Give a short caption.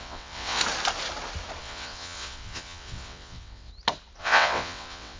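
Wood being chopped and splintering, as a lead tree (Leucaena) pole is hacked down: a few sharp, spaced-out chops.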